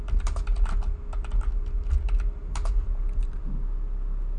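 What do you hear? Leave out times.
Computer keyboard typing.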